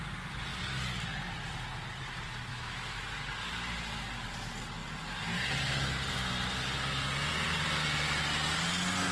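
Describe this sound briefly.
Off-road 4x4 engine working under load, its revs rising and falling repeatedly.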